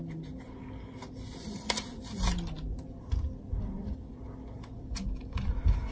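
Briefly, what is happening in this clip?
Hands rustling through hair and handling foam flexi rods as they are unwound.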